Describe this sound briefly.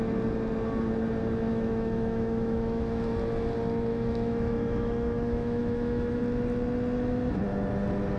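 Motorcycle engine running at highway speed, heard from the rider's seat over wind and road noise. Its pitch climbs slowly as it pulls.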